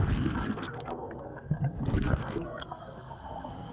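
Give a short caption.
Underwater sound of a scuba diver breathing through a regulator.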